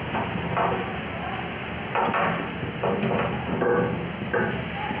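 A steel saucepan held with metal pan tongs knocking and scraping on the gas stove's burner grate as the tea is boiled and swirled. There are about six sharp clinks at uneven intervals, the loudest about four seconds in.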